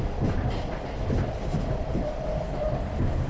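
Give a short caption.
SEPTA Market-Frankford Line rapid-transit car running along the track, heard from inside: a steady rumble of wheels on rail with scattered sharp clicks and knocks.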